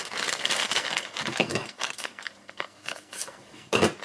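Black plastic blind bag crinkling and crackling as hands squeeze and work it open, irregular and quieter in the middle, with a louder crackle about four seconds in.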